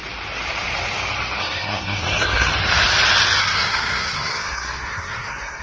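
A low vehicle engine rumble under a rush of road noise that swells about two and a half seconds in and then fades away, as of a car passing on the wet, snowy street.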